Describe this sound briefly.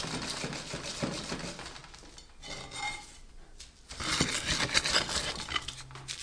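A knife knocks on a wooden chopping board.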